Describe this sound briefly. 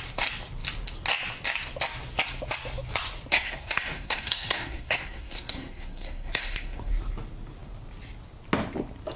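A hand pepper mill twisted to grind black pepper.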